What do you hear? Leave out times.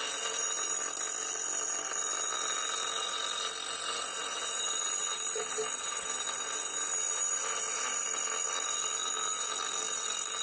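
Bench grinder wheel grinding the rusted steel head of an old chipping hammer: a loud, harsh metallic grinding with a high ringing edge.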